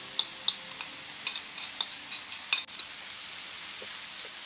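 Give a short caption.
Stir-fry sizzling in a frying pan as minced cauliflower 'rice' goes in with chicken and vegetables and is stirred with a spatula. A steady hiss.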